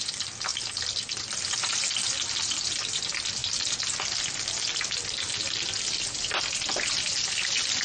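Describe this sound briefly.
Cubes of pork belly frying in hot oil in a wok.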